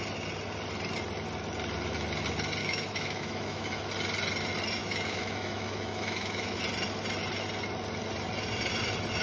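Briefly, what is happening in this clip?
Floor-mounted electric wood lathe spinning a wooden handle blank while a hand chisel cuts into it: continuous scraping of the tool on the turning wood over a steady motor hum.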